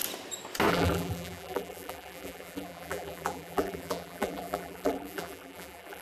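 A loud thud about half a second in, then footsteps going down hard stairs, short sharp taps at about two a second.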